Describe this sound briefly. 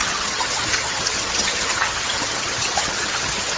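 Steady rain falling on glazed earthenware onggi jars: a continuous hiss of rain with many small, scattered drop taps on the jar lids and shoulders.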